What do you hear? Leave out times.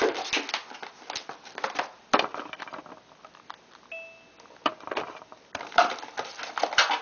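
Latex modelling balloons squeaking and rubbing as they are twisted by hand.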